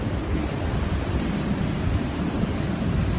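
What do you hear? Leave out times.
Steady city street noise with wind rumbling on a handheld phone microphone during a walk outdoors.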